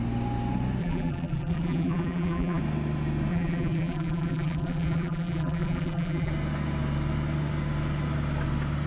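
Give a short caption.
Motor grader's diesel engine running steadily under load as the blade grades loose dirt, with a thin high whine over the engine note.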